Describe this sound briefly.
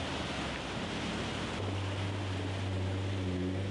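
Off-road SUV driving through a muddy water crossing: continuous heavy splashing and wind noise on the microphone.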